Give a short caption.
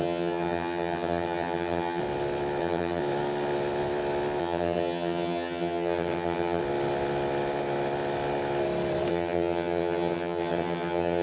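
Motorcycle engine running steadily while riding along a road. The pitch dips briefly a few times as the throttle eases.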